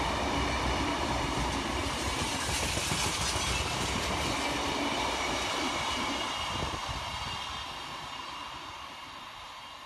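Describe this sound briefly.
Freight train hauled by a Class 66 diesel locomotive running through, its wagons' wheels rumbling and clattering over the rail joints with a thin high squeal.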